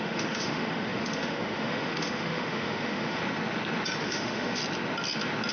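Hand ratchet clicking in short, irregular runs as 8 mm bolts are tightened on a small engine, over a steady background hiss.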